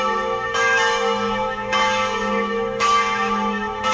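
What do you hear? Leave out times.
Church bells ringing.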